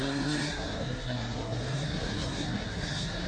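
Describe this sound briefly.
300 cc fuel-injected two-stroke enduro motorcycle ridden hard around a dirt track, the engine revving up and dropping back over and over as it is worked through the gears, to clear out sour two-stroke buildup. Wind rushes over the handlebar-mounted microphone.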